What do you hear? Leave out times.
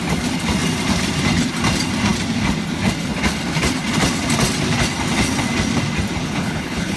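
Passenger train coaches rolling past close by: a steady rumble of wheels on rail.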